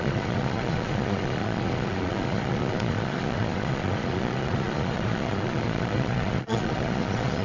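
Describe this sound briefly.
Steady mechanical hum with a hiss over it, broken by three very brief dropouts.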